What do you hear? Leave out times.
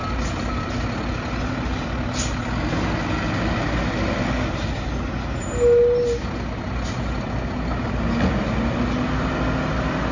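Mack LR front-load garbage truck running, with two sharp bangs of the dumpster being shaken out over the cab.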